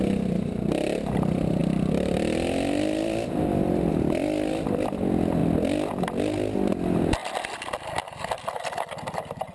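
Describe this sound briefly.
Trials motorcycle engine revving up and down in short bursts as it climbs a rocky trail.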